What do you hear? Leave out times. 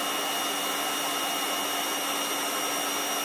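Electric AC air pump running steadily as it blows air into an exercise ball, a motor whine over a rush of air.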